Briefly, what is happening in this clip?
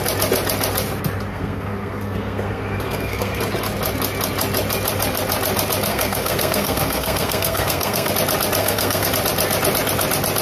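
Usha sewing machine stitching fabric: a rapid, even clatter of stitches.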